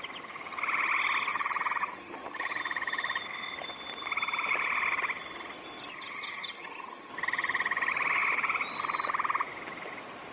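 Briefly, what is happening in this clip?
A chorus of frogs calling, short repeated calls overlapping one another throughout, with thin high bird notes above them.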